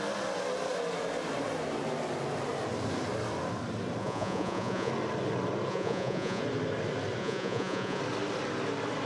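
A pack of dirt-track modified race cars racing on a dirt oval, several engines running hard at once, their pitches rising and falling as the cars accelerate and pass.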